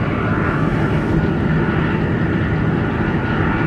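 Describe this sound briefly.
Distant jet aircraft engines running steadily: a continuous low rumble with a faint high turbine whine.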